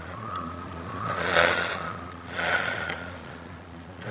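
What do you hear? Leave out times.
A man breathing close up, slow and audible.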